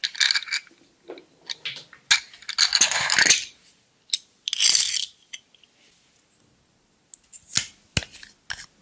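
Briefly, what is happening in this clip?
Slime being worked by hand, giving sticky crackles and clicks in short bursts with silent pauses between them.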